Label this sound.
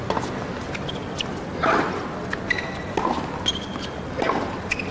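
tennis ball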